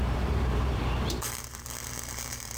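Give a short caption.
Clarke 180EN wire-feed welder running flux-core wire: the arc crackling and sputtering as a bead is laid on steel tubing.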